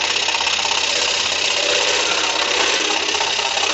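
Axminster AP535SS scroll saw running, its blade moving up and down and cutting through a wooden board with a steady, fast rhythmic chatter.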